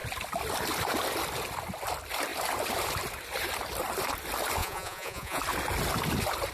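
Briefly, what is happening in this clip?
Water rushing and splashing along a sailboat's hull as it moves under way, a steady rough wash with uneven surges, with wind gusting on the microphone.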